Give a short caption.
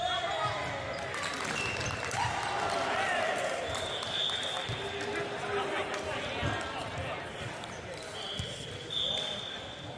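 Indoor volleyball rally on a wooden court.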